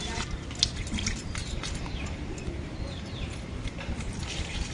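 Small knife scraping and tapping on a goat trotter over a wooden chopping block: light, irregular clicks, with one sharper click about a second in. Faint bird chirps sound in the background.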